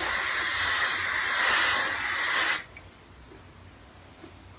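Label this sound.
spray can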